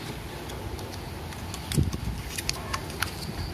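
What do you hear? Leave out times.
Close handling of grey PVC pipe fittings and a roll of thread seal tape as the tape is wrapped onto a threaded adapter: scattered light plastic clicks and knocks over a low rumble.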